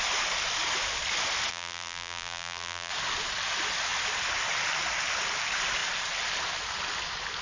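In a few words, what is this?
fountain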